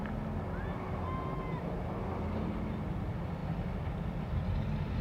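Diesel engines of a hydraulic excavator and a wheel loader at work, a faint steady low drone.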